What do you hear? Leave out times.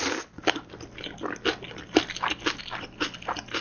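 Close-miked mouth sounds of eating: steady wet chewing with rapid small clicks and smacks, broken several times by long slurps as Chapagetti (jjajang ramyun) noodles are drawn in.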